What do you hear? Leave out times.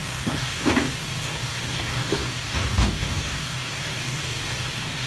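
Steady low hum and hiss in a kitchen.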